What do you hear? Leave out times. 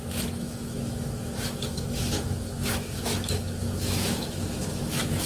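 A large kitchen knife slicing the skin off a fresh pineapple on a wooden cutting board.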